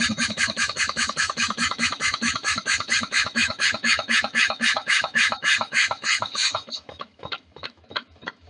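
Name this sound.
Stirling engine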